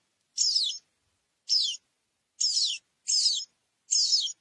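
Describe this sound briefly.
Songbird nestlings begging in the nest.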